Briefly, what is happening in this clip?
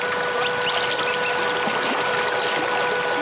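Soft scratching of a thin hand tool scraping and smoothing the surface of an unfired clay teapot, over a steady hum held on one pitch with its overtones.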